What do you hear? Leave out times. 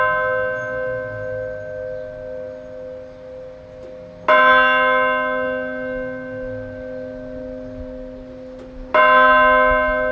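Bronze church bell tolling.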